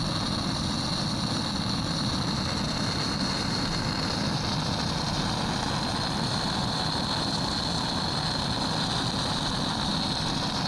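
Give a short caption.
Model hot air engine running steadily, its flywheel spinning: a continuous mechanical running sound with a steady high hiss over it.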